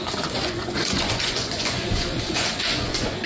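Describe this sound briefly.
Plastic bag of grated Parmesan cheese crinkling and rustling as it is shaken out over a pot of pasta, in short irregular rustles.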